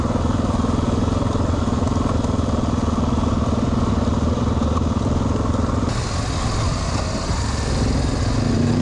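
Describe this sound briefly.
Adventure motorcycle engines running while riding off-road, heard from handlebar-mounted cameras.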